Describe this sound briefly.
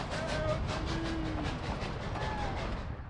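K-36 narrow-gauge steam locomotive working hard upgrade, its exhaust beating in a quick, even rhythm under the rumble of the passing coaches.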